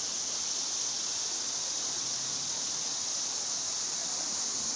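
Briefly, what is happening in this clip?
A chorus of several Tibicen (Neotibicen) cicada species singing in the trees: a loud, steady, high-pitched buzzing drone that grows slightly louder over the stretch.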